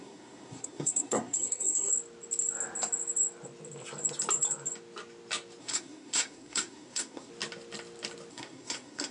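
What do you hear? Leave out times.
Paintball gun parts being handled: rattling and scraping.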